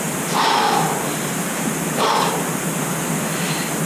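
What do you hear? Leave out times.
A man breathing out hard with effort while exercising.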